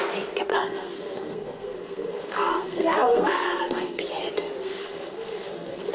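A person whispering softly, with light rustles and a few small clicks.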